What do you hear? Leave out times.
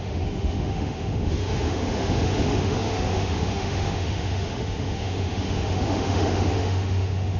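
Small sea waves breaking at the shoreline and washing up the sand.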